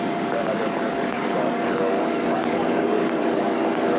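Steady drone of a light airplane's engine heard in the cockpit, with faint, evenly spaced ticks about every two-thirds of a second.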